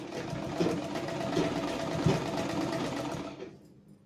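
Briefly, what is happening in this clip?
A black domestic sewing machine stitching, its needle ticking rapidly.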